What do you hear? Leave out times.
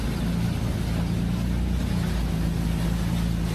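Motorboat running fast through choppy water: a steady low engine drone under a broad rush of water and spray.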